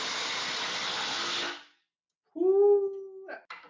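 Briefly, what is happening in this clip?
Two brushless 1/4in impact drivers, a Cat DX71 and a Ridgid R862311, hammering long screws into a wooden beam at the same time.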